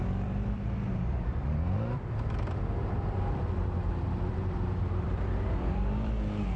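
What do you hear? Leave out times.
Motorcycle engine revving up and falling back again and again, in short bursts of acceleration and deceleration as the bike is ridden through tight turns around cones. A steadier engine drone runs underneath.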